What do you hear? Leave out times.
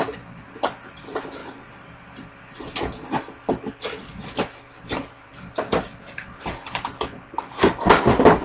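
Cardboard packaging being handled: the flaps of a shipping carton pulled open and scraped, making a string of irregular knocks and rustles.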